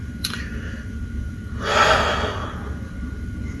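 A man with a head cold sighing, one soft breath out about two seconds in, after a faint click half a second in.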